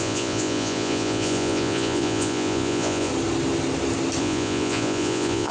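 Chopped onions frying gently in hot sesame oil in a metal kadai: a soft, steady sizzle over a low hum. Near the end a spatula starts stirring, scraping against the pan in quick, sharp strokes.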